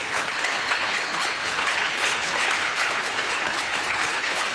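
Audience applauding steadily at the end of a figure skating program, many hand claps blending into an even patter.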